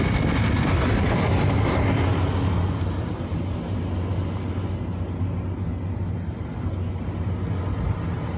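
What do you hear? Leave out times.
Compact Carrier air-conditioner condenser running in cooling mode: a steady low compressor hum under the rush of its fan, heard through an open window. The level swells and fades a few times.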